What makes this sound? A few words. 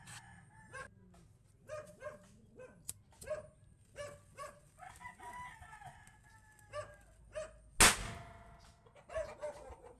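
firecracker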